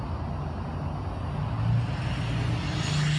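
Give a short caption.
Outdoor traffic noise.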